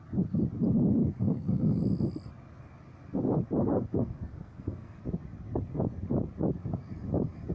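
Wind buffeting the microphone in uneven low rumbling gusts, with two short lulls. A faint, thin high whistle sounds for about a second early in the gusts.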